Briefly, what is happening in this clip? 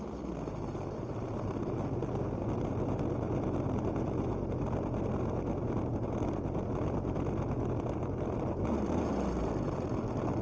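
Stihl FS 70 R two-stroke string trimmer engine.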